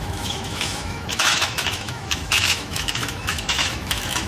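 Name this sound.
seasoning dispenser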